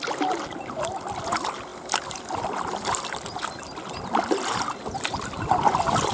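Paddles dipping and splashing in river water beside an inflatable boat, irregular strokes with water trickling, louder for a moment near the end.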